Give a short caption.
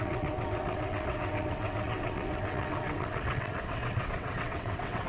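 Twin ALCO diesel locomotives hauling a passenger train: engine rumble and wheels clicking over rail joints, getting louder as the train picks up speed.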